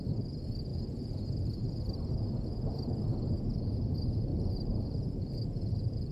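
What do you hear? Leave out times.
Wind gusting on the microphone, a low rushing noise that swells several times, over a steady high trill of insects such as crickets.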